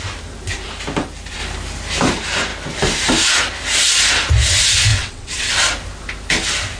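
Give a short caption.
Dry brine of brown sugar and salt being stirred in a large mixing bowl: faint, irregular gritty scraping and rustling, with a few light knocks against the bowl.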